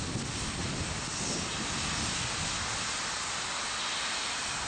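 Hunslet Austerity 0-6-0ST saddle-tank steam locomotive moving off at low speed, with a steady hiss of steam from its open cylinder drain cocks.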